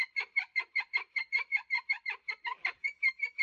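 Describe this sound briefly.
Bow drill squeaking.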